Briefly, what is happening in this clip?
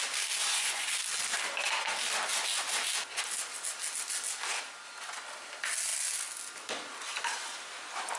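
Hand work on wood.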